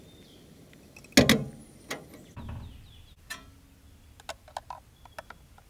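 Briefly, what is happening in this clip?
Clunks and clicks of a portable butane camp stove and a steel pot being handled and set down on a metal tray.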